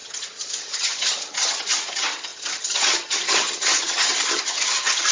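Aluminium foil and plastic wrapping crinkling and crackling in irregular bursts as they are handled and unwrapped.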